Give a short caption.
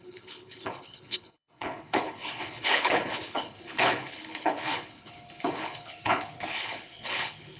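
Wooden spatula tapping and pressing an aloo paratha on a hot tawa.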